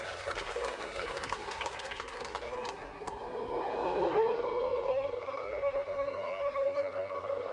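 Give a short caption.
Air-raid siren wailing.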